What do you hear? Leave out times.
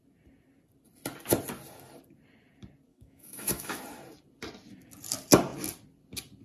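Chef's knife cutting through celery stalks and striking a plastic cutting board.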